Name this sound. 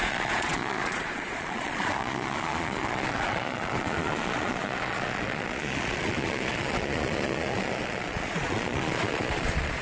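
ocean waves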